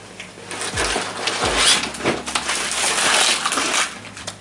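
Plastic crackling and rustling as packs of clear plastic wallets are handled and lifted up, from about half a second in until about three and a half seconds in.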